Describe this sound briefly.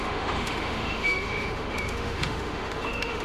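An engine running steadily at an even level, with short high tones coming and going irregularly over it.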